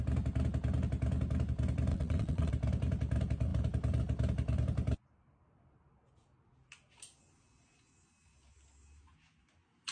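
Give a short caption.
Harley-Davidson Road Glide's V-twin engine running with a steady low rumble.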